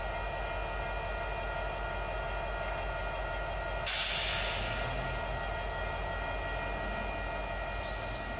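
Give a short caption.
Freight cars rolling past: a steady low rumble with a regular clatter of wheels, and wheel squeal heard as steady high tones throughout.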